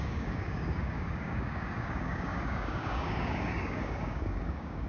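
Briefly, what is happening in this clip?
Road traffic on a street: a city bus and cars drive past, their engine hum and tyre noise swelling and fading as each one passes.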